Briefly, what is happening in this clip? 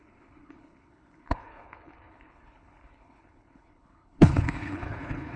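Aerial fireworks shells bursting.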